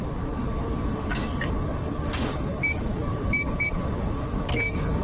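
A few clicks, then a microwave oven's keypad beeping four times, short single-pitch beeps with the last one slightly longer, as the oven is set and started.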